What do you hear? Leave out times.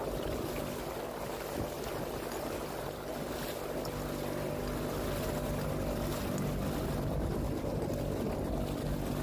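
Small boat's motor running steadily under way, with water rushing past the hull and wind buffeting the microphone.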